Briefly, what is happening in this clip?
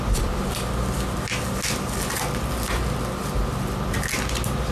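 Hair being cut with small scissors.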